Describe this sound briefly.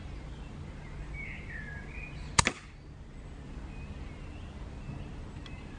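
Small birds chirping over a low steady hum.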